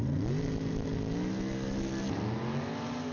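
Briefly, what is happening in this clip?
Off-road race trucks' engines revving hard under acceleration, loud and continuous, climbing in pitch through several pulls and dropping back between them.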